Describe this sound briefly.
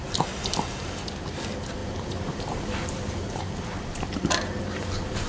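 Near-quiet room with a few faint, short crunches and clicks of a Chihuahua chewing a dry jerky treat.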